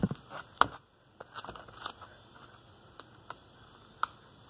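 Heavy slime being stretched by hand and dropped onto a wooden table: a soft thump at the start, a sharp click just under a second in, then scattered faint crackles and pops as it is worked.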